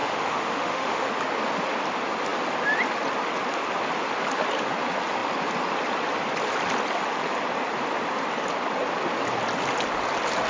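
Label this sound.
rapids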